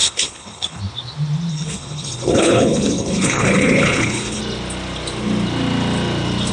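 Water running from a kitchen faucet into a stainless steel sink while the RV's fresh-water pump hums steadily. A single click comes about half a second in, and the pump hum builds from about a second in.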